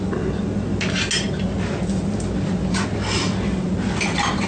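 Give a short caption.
Metal spoon scraping and clinking against tin cans as thick condensed cream soup is scooped out into a mixing bowl, in scattered clicks and short scrapes, some in quick clusters.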